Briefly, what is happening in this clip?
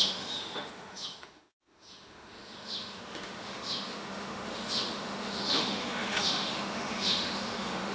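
Small birds chirping in the background over a steady low hum.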